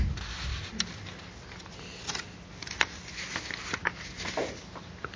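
A low thump just after the start, then scattered light clicks and rustles over quiet room tone with a faint steady hum.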